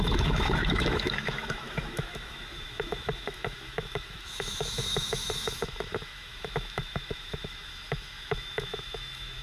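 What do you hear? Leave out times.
Scuba diver breathing through a regulator underwater.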